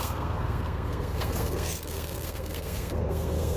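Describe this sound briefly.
Tractor engine idling steadily under rustling and scraping of dry forage and stubble.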